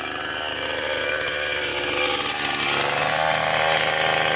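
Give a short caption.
Husqvarna two-stroke gas chainsaw cutting into an oak log, its engine pitch rising and falling over and over as the chain bites into the wood and is eased back.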